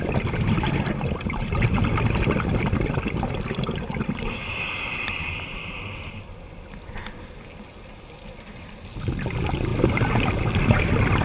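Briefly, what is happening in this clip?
A scuba diver breathing through a regulator underwater: a hissing inhale.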